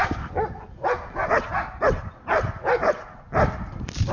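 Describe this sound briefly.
Black German shepherd barking in protection work, a rapid, unbroken string of barks directed at the decoy.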